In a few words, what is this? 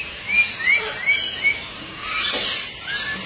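cockatoo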